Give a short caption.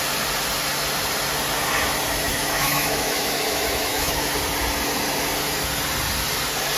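Portable high-pressure water washer running steadily, its motor humming under the hiss of the water jet as it sprays the condenser coil fins of an air conditioner's outdoor unit.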